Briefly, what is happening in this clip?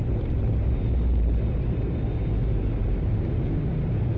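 Turboprop airliner's engine and propeller running on the landing roll, heard inside the cabin beside the wing: a loud, steady low drone.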